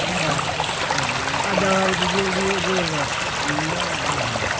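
Water running steadily through the slats of a bamboo cage fish trap set in a shallow channel, a continuous trickling stream. A faint, distant voice can be heard now and then.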